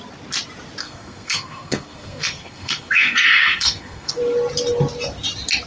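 Close-up sounds of eating rice and curry by hand: scattered wet chewing and lip-smacking clicks, with a louder hissy slurp about three seconds in as a handful goes into the mouth.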